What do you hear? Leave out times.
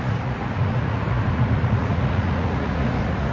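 A steady low engine hum over an even rushing noise, like a motor running constantly.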